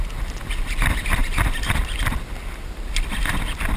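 Wind rumbling on a small action-camera microphone, with water lapping around a kayak. Scattered short knocks and clicks come in two clusters, about a second in and again past three seconds.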